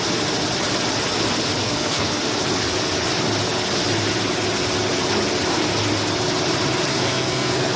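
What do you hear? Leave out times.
Steady hiss with a faint low hum from a running Powerjet DP1700 two-platen injection molding machine on the factory floor.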